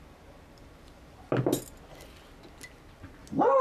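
A dog barking twice: a short bark about one and a half seconds in, then a longer, pitched bark near the end.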